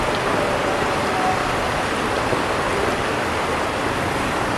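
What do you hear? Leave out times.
Steady, even wash of outdoor ambient noise, with faint voices of passers-by blended into it.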